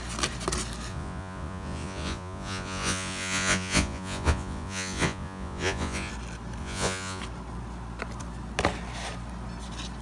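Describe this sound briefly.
Cardboard takeout box and plastic food containers being handled on a desk: scattered taps, clicks and scrapes.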